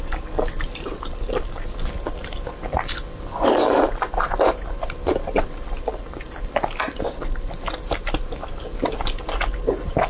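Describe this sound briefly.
Close-miked eating sounds of a person chewing spicy noodles and braised pork, with wet mouth clicks throughout.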